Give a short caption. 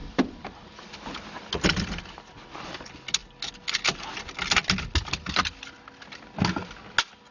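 Irregular clicks, clacks and metallic rattles of handling: an AR-15 rifle being handled and set into a locking rifle mount.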